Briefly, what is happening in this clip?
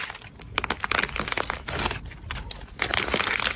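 Dried clay coating being cracked, torn and crumbled in the hands.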